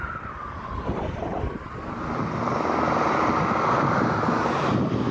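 Fire truck siren wailing: its pitch falls, then rises again and holds before fading about four and a half seconds in. Wind rumbles on the microphone underneath.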